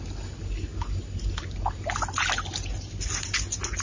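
Handling noise from a phone camera being moved about: a sharp knock at the start, then scattered rubbing and scratching over a low steady rumble.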